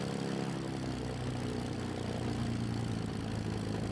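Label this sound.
aircraft engine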